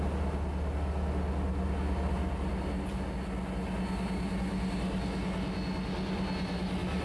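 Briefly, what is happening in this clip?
Pair of CSX diesel-electric freight locomotives, including SD50-2 8542, passing slowly.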